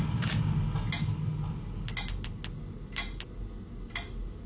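A series of light, unevenly spaced clicks, with a quick run of several about two seconds in, over a low hum that fades out within the first two seconds.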